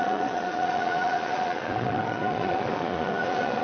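Overhead workshop cranes carrying a lifted railcar across the hall: a steady high tone holds over a dense mechanical rumble that echoes in the large shed.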